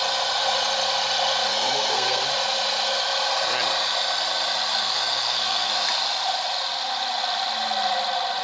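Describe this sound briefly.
A 1 hp single-phase capacitor-start induction motor switched on through its magnetic contactor.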